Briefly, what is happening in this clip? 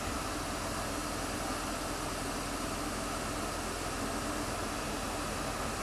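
Tormach CNC lathe running steadily, its spindle turning a hardened steel dowel pin while a cubic boron nitride insert takes a light cut.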